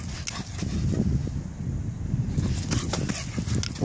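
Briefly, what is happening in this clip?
Footsteps of a person running on a dirt field track, with a steady low rumble on the phone's microphone.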